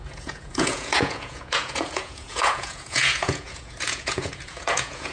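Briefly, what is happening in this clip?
A Hot Wheels blister pack being cracked open by hand.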